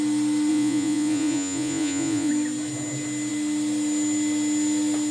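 CNC router's VFD-driven spindle running at speed as a V-bit cuts into wood, a steady high whine with no break.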